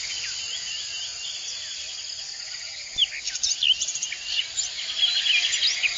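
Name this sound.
bird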